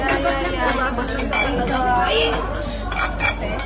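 Porcelain dishes and chopsticks clinking at a dining table, under chatter of several voices.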